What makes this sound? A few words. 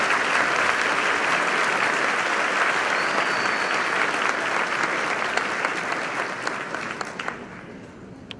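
applause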